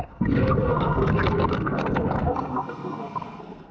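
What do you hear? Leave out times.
A diver breathing, heard through an underwater camera.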